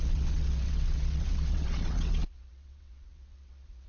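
Noise floor of a budget Trust Starzz electret microphone, recorded with the input level at 100% and played back: a steady low hum with hiss, cutting off suddenly about two and a half seconds in when playback stops.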